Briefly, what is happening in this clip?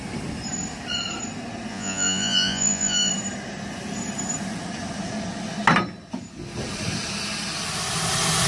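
Steam locomotive sound of a Midland 4F 0-6-0 pulling its train away.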